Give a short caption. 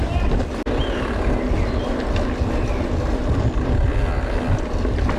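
Wind buffeting the microphone while riding a mountain bike, with the uneven rumble of tyres rolling over a dirt trail.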